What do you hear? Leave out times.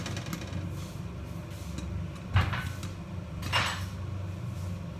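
Popcorn popping now and then in a lidded stainless-steel saucepan on a gas burner, the pan already nearly full of popped corn.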